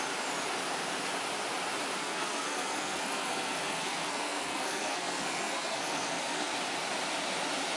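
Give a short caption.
Cloud-forest waterfall cascading into a pool: a steady, even rush of falling water.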